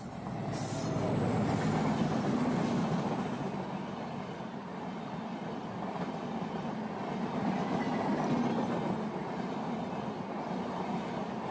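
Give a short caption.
A Humsafar Express passenger train hauled by a WDP4D diesel locomotive passes at speed.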